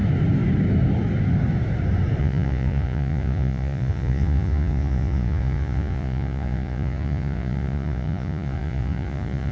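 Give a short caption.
Jet airliner engine noise.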